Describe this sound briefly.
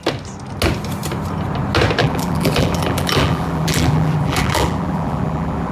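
Light ticking.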